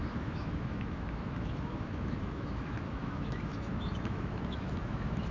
Erchong Floodway, New Taipei City - Park entrance
kids, basketball, Traffic Noise, dog, Aircraft flying through, Rode NT4+Zoom H4n